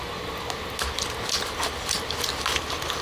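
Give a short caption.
Close-up eating sounds of crisp green grapes being bitten and chewed.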